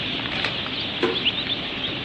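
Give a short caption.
A crowd of newly hatched broiler chicks peeping together: a dense, continuous chorus of many short, high chirps.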